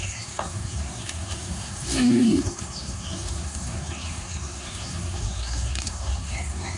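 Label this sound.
tortoise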